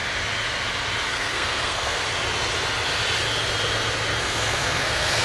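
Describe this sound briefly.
Boeing 777 jet engines running at low taxi power, a steady rush with a thin high whine, growing louder as the airliner nears.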